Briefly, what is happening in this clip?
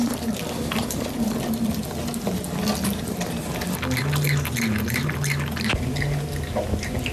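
Raccoon chewing a boiled duck egg: faint, wet, irregular smacking and clicking mouth sounds.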